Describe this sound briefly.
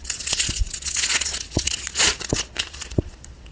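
A Bowman Platinum card pack's wrapper being torn open and crumpled by hand, in irregular bursts of crinkling with short pauses between them.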